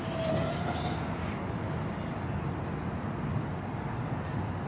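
FPV quadcopter's motors and propellers buzzing in flight, with a brief rise in pitch about half a second in, over a steady rush of wind.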